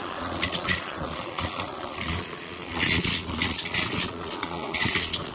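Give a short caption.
Vacuum cleaner running with its nozzle on carpet, sucking up a pile of small debris that crackles and rattles irregularly as it goes up the hose.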